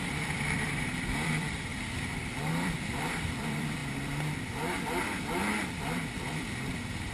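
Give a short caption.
Jet ski engine running at speed over a constant hiss of spray.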